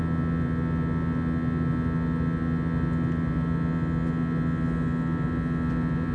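Steady engine drone of an Airbus A321's IAE V2500 turbofans heard from inside the cabin during the climb after takeoff, a constant hum with several steady tones layered over it.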